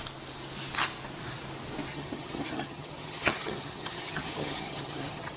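Room tone of a hall heard through the sound system: a steady low electrical hum and hiss, with a few faint clicks and a brief rustle about three and a half seconds in.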